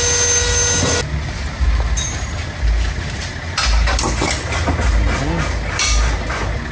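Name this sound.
power drill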